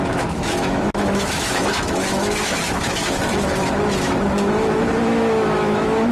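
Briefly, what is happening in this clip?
Rally car engine heard from inside the cabin, revving up and dropping back again and again as it is driven hard through the gears, with many sharp knocks of gravel and bumps striking the car's body.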